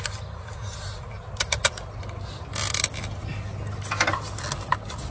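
Small plastic clicks and brief scraping as a corrugated plastic wiring-harness loom is handled and its clips pressed onto a plastic air cleaner box. There is a quick cluster of clicks about one and a half seconds in and a short scrape around three seconds in, over a low steady background hum.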